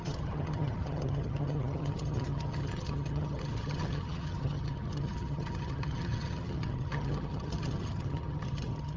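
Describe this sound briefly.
Bicycle riding along a road: steady wind rumble on the microphone with tyre noise, a faint steady whine and occasional light clicks.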